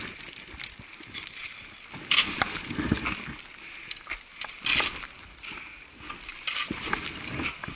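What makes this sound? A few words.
footsteps in snow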